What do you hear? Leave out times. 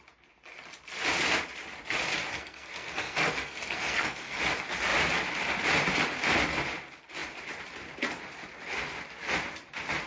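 Toilet being pried and rocked loose from a bathroom floor, its base stuck down with glue: irregular scraping, cracking and knocking.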